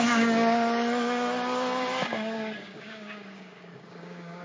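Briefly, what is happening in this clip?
Rally car engines revving hard as cars pass, the pitch climbing under acceleration and dropping sharply at gear changes and lifts. The sound breaks off abruptly a few times as one car gives way to the next.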